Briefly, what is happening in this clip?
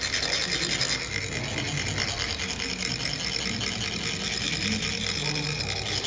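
Several chak-pur, the ridged metal sand funnels of Tibetan sand-mandala making, being rubbed with metal rods. The result is a fine, rapid, steady rasping, the vibration that makes the coloured sand trickle out onto the mandala.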